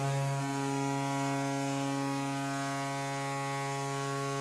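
Hockey goal horn, one long steady low blare with a brief dip right at the start, signalling a goal.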